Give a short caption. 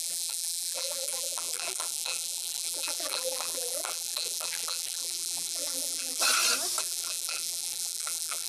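Sliced onions hitting hot oil in a steel pot and frying: a loud sizzle starts suddenly as they go in, and a spoon stirs them with short scraping clicks against the pot.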